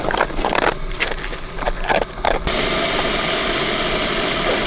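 A dog lapping from a steel bowl, a quick run of wet laps about two or three a second; about two and a half seconds in this gives way to the steady hiss of a Jetboil gas stove burning.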